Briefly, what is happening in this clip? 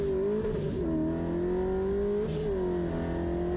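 Supercharged C7 Corvette's 6.2-litre V8 pulled hard from first gear.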